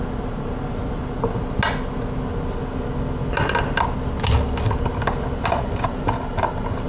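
Scattered small clicks and taps of hands and a screwdriver working on an opened car amplifier's circuit board and metal chassis: about nine sharp clicks, irregularly spaced, the loudest about two seconds in and again near six seconds.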